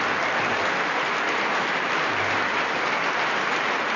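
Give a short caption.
A large concert-hall audience applauding steadily after an orchestral performance.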